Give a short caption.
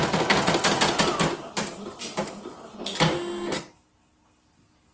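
CNY E900 portable computerized embroidery machine stitching a design with a rapid, even needle rhythm, running smoothly on a test after a mainboard replacement.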